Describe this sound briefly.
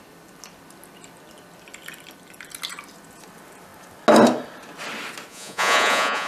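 Breakfast things handled on a plastic tray: scattered clinks and knocks of a plastic jug, a juice carton and a French press.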